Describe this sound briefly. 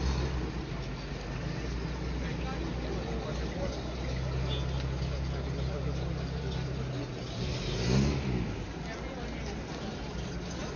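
GAZ-21 Volga's four-cylinder engine running steadily at low revs as the car manoeuvres at walking pace.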